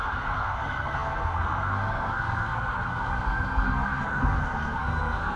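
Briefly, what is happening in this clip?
Busy city street: a loud, steady siren-like wail over the rumble of traffic, with a couple of dull thumps.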